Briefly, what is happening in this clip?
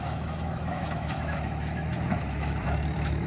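A Farmall H's four-cylinder engine runs steadily while the New Holland Hayliner 69 square baler behind it works.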